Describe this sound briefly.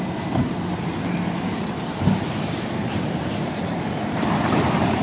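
Traffic at an airport drop-off curb: a steady low rumble of cars idling and pulling through.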